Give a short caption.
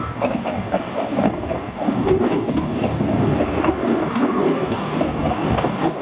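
Diesel passenger train passing close by, its wheels clattering over the rail joints with the engine running underneath.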